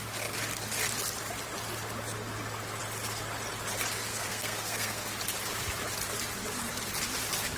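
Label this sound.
bird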